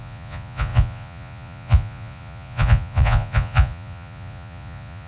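Typing on a computer keyboard: a few scattered keystrokes, then a quick run of keys in the middle as a word is typed.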